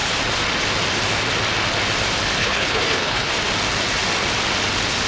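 CB radio receiver putting out a steady hiss of band static between transmissions, with a faint low hum underneath.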